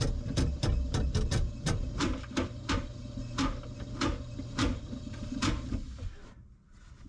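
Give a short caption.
Powered drain snake running, its motor humming while the cable clatters rapidly in the clogged kitchen drain line.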